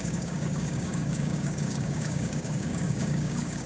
Soundscapes > Nature
WATRMisc-Samsung Galaxy Smartphone, CU Water, Flowing, Motor, Running Nicholas Judy TDC
Water flowing with motor running. Recorded at Green Top.